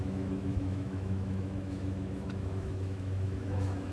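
A steady low machine hum, several even tones held without change.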